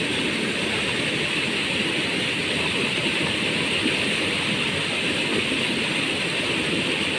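Small waterfall of river water pouring over rocks: a loud, steady rush of water.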